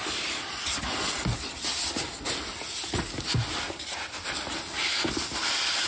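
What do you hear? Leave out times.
Hands working the thick vinyl and interfaced layers of a bag seam.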